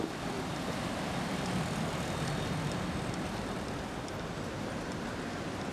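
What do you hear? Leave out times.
Steady street traffic noise from passing road vehicles.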